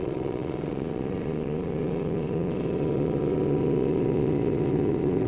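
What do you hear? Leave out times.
Steady mechanical hum from a stopped electric train's on-board equipment, several steady tones with a fast pulsing texture.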